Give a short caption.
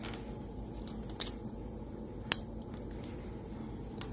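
Bengal kitten playing with a plastic drinking straw: scattered light clicks and scratchy rustles.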